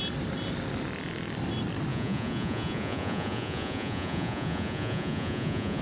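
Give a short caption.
Many motorcycles riding past one after another, their engines blending into a steady, loud traffic noise.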